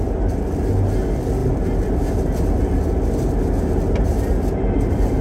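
Steady tyre and engine noise heard inside a car's cabin while cruising at motorway speed, an even low rumble.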